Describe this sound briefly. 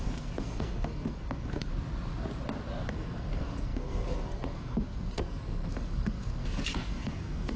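A plastic squeegee and hands working wet paint protection film on a car bumper: scattered light clicks and taps and a few short hissing swishes.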